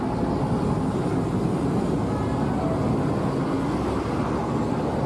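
Large tour coaches driving along a road in a convoy: steady engine and road noise.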